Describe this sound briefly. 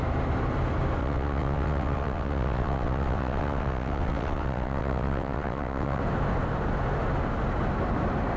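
Bulldozer's diesel engine running steadily, with a deep, continuous drone.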